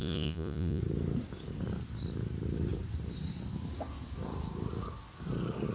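Domestic cat purring close up while being stroked: a low purr in swells of about a second, rising and falling with its breathing.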